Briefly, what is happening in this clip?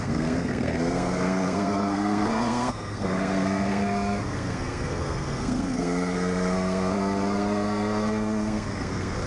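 Enduro motorcycle engine under way off-road, revving up again and again in rising sweeps through the gears and dropping back between them, over a steady rumble of engine and riding noise.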